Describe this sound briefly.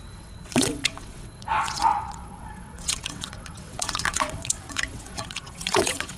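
Clear slime being pressed, poked and stretched by hand, making irregular wet, sticky clicks and pops.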